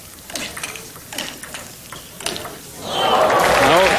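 Table tennis rally: a few faint sharp clicks of the celluloid ball off bats and table, then crowd applause swelling up about three seconds in as the point, and with it the set, is won.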